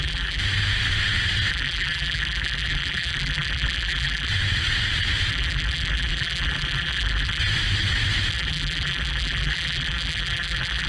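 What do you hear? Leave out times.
Motorcycle riding at steady highway speed: constant wind rush over the microphone with the low drone of the engine underneath, unchanging throughout.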